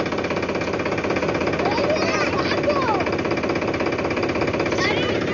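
Powertrac Euro 50 tractor's diesel engine idling steadily close by, with a fast, even pulse.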